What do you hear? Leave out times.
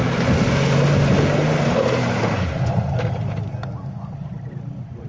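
Off-road SUV's engine revving hard under load as it drives through mud and up a steep dirt slope.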